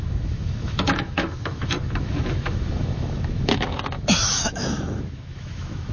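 Wind buffeting the microphone in a steady low rumble, with a handful of knocks and clanks from hands working at the boat's stern and outboard, and a short hissing rush about four seconds in.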